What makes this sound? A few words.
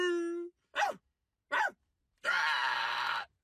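human voice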